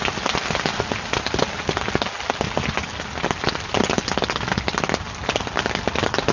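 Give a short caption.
Steady rain pattering on a shelter's fabric canopy and the surrounding leaves, a dense scatter of individual drop hits, some louder than others.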